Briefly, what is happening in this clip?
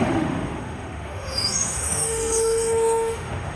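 Garbage truck diesel engines running and driving by, the engine note rising and falling as a truck moves off, with a few brief clicks and hisses.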